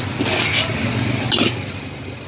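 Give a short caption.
Metal spatula scraping and knocking against a steel wok while fried rice and noodles are stir-fried, in sharp irregular clacks.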